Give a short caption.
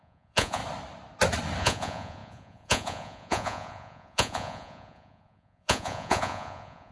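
Gunshots echoing in an indoor shooting range: about fifteen shots at irregular spacing, some in quick runs of two or three.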